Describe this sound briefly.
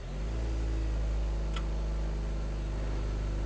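Range Rover Evoque engine heard from behind the exhaust.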